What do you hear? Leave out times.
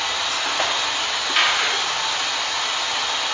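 Pet grooming blow dryers running with a steady hiss, broken by three brief clicks.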